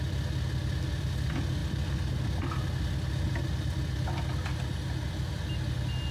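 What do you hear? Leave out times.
Mini excavator's engine running steadily while it works at a tree and its roots.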